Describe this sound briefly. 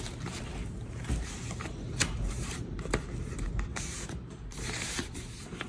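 Clear plastic wrap crinkling and a paper sleeve rustling and sliding as a book is unwrapped by hand, with many sharp little crackles that come thickest in a few busy spells.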